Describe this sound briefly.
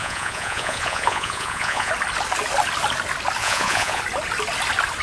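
Shallow stream water trickling, with splashing and sloshing as a person wades and gropes in the water by hand.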